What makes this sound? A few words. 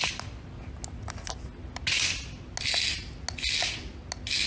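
cat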